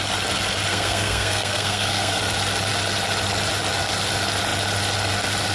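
Beetroot curry in coconut milk simmering in a clay pot, a soft steady bubbling, over a constant low hum.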